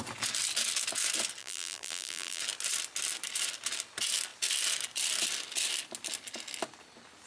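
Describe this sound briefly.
Green coffee beans rattling and clinking against a stainless steel tray as hands sort through them before roasting. The sound comes in irregular bursts.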